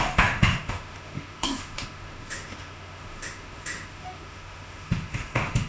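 Metal spoon clinking and scraping against a stainless steel mixing bowl while a shredded cabbage salad is tossed. The sound comes in a quick run of strokes at first, then scattered taps, then another cluster near the end.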